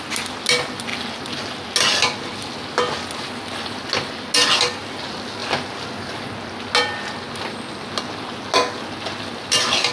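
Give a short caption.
Flat metal spatula (khunti) scraping and clinking against a wok (kadai) as a mixed-vegetable curry is stirred and broken up.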